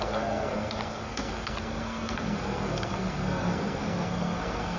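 Keys being pressed on a self check-in kiosk's keyboard as a booking code is typed in: a series of irregular clicks, then a short noisy burst near the end, over a steady low hum.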